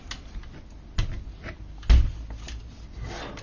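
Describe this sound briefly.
Hard plastic clicks and knocks as the side cover of an HP Color LaserJet CP3525 fuser unit is handled and fitted onto the fuser.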